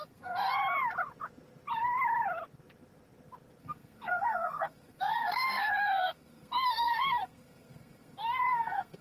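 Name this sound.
kitten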